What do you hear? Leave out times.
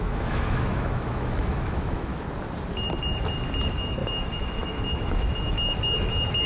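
Steady rumble of city road traffic heard from a bicycle riding among cars.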